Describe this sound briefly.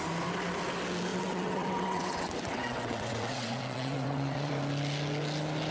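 Drag-racing car engines accelerating hard.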